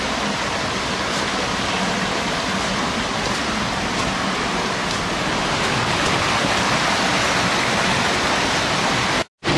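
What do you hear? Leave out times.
Rushing water of a small rocky mountain stream, a steady hiss.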